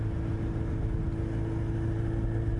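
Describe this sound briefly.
Motorcycle engine running at a steady cruise of about 60 km/h, its note holding even, with wind and road noise rushing past the rider.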